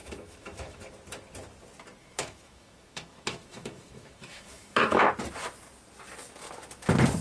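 Light clicks of a screwdriver driving screws into a plastic box fan's grille, then two louder clatters as the plastic fan is handled and set upright on a wooden workbench.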